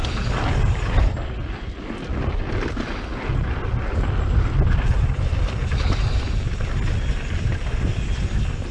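Wind buffeting the action-camera microphone on a moving mountain bike, a heavy fluttering rumble, with the tyres running over dirt singletrack and small knocks and rattles from the bike over bumps.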